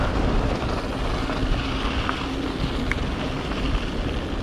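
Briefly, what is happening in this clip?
A mountain bike descending a dirt bike-park trail: wind rushes over the microphone and the tyres run over dirt, with scattered clicks and clatters from bumps.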